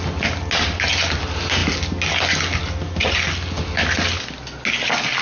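A metal fork stirring and folding chopped vegetables into mashed avocado in a bowl: irregular scraping clicks of the fork against the bowl, several a second.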